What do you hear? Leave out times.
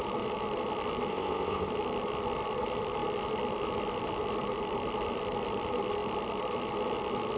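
Steady rush of wind and road noise picked up by an action camera on a road bike's handlebars as the bike rolls along smooth asphalt.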